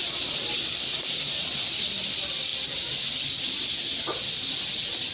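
Many birds chirping together in dense trees: a continuous, high-pitched twittering chorus, with a few brief louder notes standing out.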